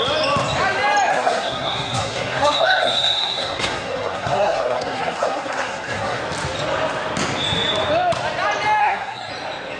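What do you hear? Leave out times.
Volleyball match in an echoing gym: many voices talking and calling out, the ball being struck now and then, and sneakers squeaking sharply on the hardwood court again and again.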